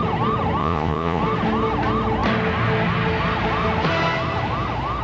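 Police car sirens wailing in a fast yelp, the pitch rising and falling about three times a second over a low vehicle rumble. The sound cuts off abruptly near the end.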